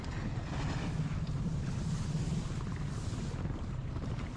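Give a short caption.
Outboard motor of a Zodiac inflatable boat running steadily under way, with heavy wind noise on the microphone and rushing water; the wind swells in gusts a few times.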